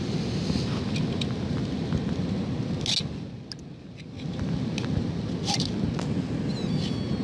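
A steel knife blade scraping and knocking against rock and seaweed-crusted growth in a tide pool: a sharp scrape just before the middle, the loudest sound, and a few lighter ones later. Under it, a steady low rumble of wind buffeting the microphone, easing for about a second near the middle.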